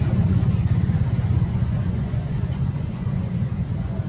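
A motor vehicle engine idling: a steady low rumble with a fast even pulse that eases off slightly toward the end.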